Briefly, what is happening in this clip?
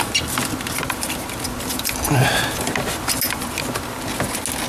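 Irregular sharp clicks and rattles of plastic electrical connectors being handled and pushed back onto the engine wiring harness plugs at the fuel rail of a 2.4 L Ecotec engine.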